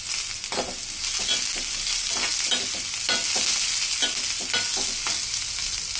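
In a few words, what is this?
frying onions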